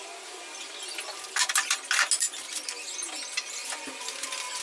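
A quick run of several sharp knocks and clicks, about one and a half seconds in, from an aluminum rear fender and wooden spacer block being handled and set against a motorcycle's rear frame.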